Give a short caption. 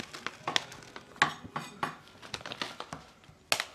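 A stainless-steel measuring cup being handled while brown sugar is pressed into it by hand: scattered light clicks, taps and scrapes of the metal cup on a stone countertop.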